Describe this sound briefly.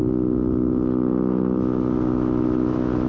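Honda MetRuck scooter's engine pulling up an on-ramp and onto the freeway.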